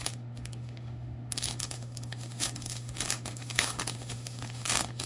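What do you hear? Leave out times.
Plastic trading card pack wrapper crinkling and tearing as it is pulled open and handled, in irregular crackles, over a steady low hum.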